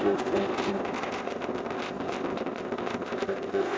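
Drag-racing motorcycle engine revved hard and held at a steady high rpm, its open exhaust crackling.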